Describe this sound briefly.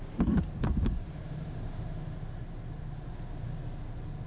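Scattered clicks and light metallic clinks of wire connectors and tools being handled while wires are spliced at the battery, over a steady low hum.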